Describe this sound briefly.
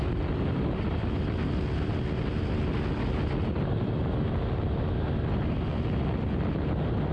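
Bajaj Pulsar NS 125 motorcycle engine running at speed, heard over heavy wind noise on the microphone.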